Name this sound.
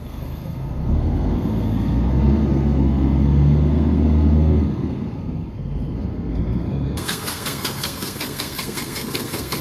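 truck engine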